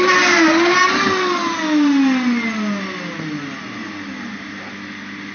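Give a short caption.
Electric drill boring and countersinking a hole in a cast lead sinker.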